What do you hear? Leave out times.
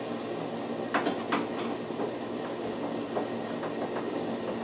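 Light metallic clicks and taps from handling a vanity light's metal mounting bracket on the wall.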